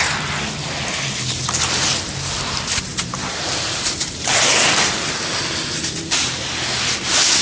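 Charcoal crumbled by hand and dropped back into a bowl of charcoal crumbs: crunching and rustling with small crackles, louder where the crumbs spill, about five seconds in and again near the end.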